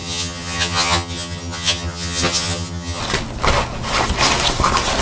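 Rustling and light rubbing of a travel shoe bag's rip-stop fabric and its padded separator panel being handled, with scattered soft clicks and crackles.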